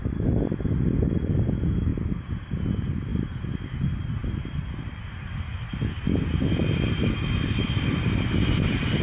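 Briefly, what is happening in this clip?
KC-135 Stratotanker's four jet engines coming in to land and rolling past on the runway: a deep rumble under a high whine. The whine bends in pitch as the plane passes.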